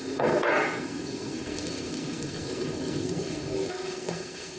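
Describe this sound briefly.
Onions and chilli powder sizzling in a cast-iron kadai.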